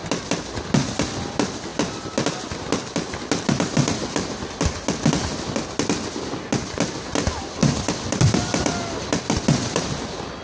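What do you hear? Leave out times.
Aerial fireworks display.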